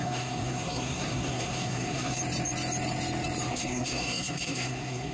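John Deere 5105 tractor's three-cylinder diesel engine running steadily under load, pulling a potato planter through the soil, with a few sharp clicks about four seconds in.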